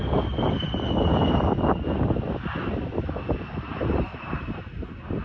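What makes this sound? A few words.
jet aircraft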